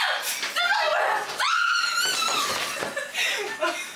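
A woman shrieking in several high-pitched screams, the longest about halfway through, in fright at a fake lizard, with laughter mixed in.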